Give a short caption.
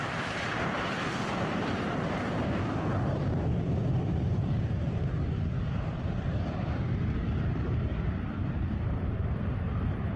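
Saab Gripen E fighter's single F414 turbofan jet engine running.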